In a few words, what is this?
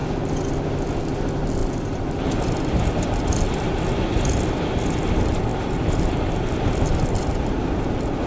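van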